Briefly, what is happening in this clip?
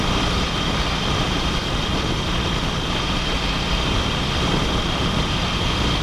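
Harley-Davidson Sportster's V-twin engine running steadily at cruising speed, heard from the rider's seat.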